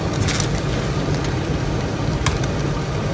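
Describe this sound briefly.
Wood fire burning in a fireplace, with fuses sputtering and throwing sparks. A low steady rumble runs throughout.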